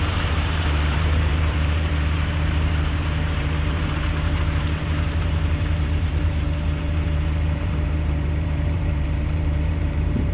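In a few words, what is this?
truck engine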